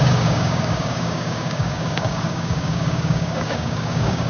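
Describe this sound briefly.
Toyota Tacoma pickup's engine revving up and falling back in repeated surges as the truck crawls over rock ledges.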